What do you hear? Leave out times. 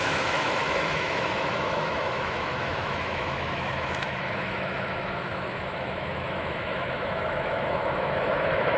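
Twin-engine airliner on final approach flying low overhead.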